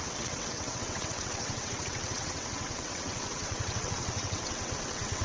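Water rushing steadily as it pours off a bank and across a road, with a motorcycle engine running beneath it. The engine's low, even beat grows louder near the end as the bike comes up and rides into the water.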